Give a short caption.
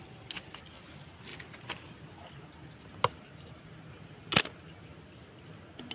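Light clicks and knocks from a green bamboo pole being handled and set down on dirt beside a bamboo mouse trap.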